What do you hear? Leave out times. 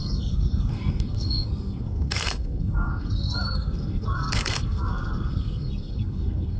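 A Sony A7III's shutter firing in five short rapid bursts of continuous shooting, amid birds calling and chirping over a steady low background rumble.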